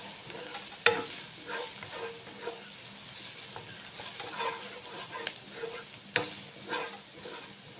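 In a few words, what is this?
stir-frying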